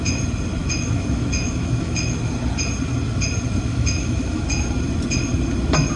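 Steady road and engine rumble inside a moving car's cabin, with the turn-signal indicator ticking evenly about one and a half times a second.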